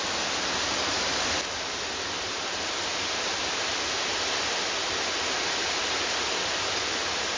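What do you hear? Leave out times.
Steady, even hiss of outdoor ambience, with no distinct calls or clicks.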